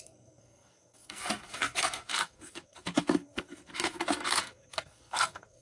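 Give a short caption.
Small plastic decorations such as beads and sequins rattling as they are shaken and tipped out of plastic containers and a bottle into a tray of slime.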